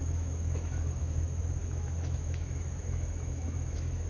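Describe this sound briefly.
Insects trilling in one unbroken high-pitched tone, over a steady low rumble.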